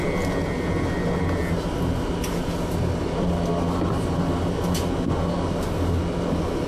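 2001 Berkhof Premier AT 18 articulated trolleybus, a steady low hum with scattered small clicks and rattles; a thin, steady high whine stops about one and a half seconds in.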